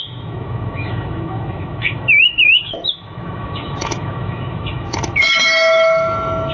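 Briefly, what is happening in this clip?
Wild forest birds calling.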